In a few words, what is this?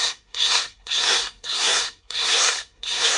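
impact driver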